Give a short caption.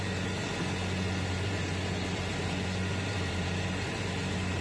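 Rice combine harvester running steadily while cutting standing rice: its engine and machinery give a loud, even drone with a constant low hum.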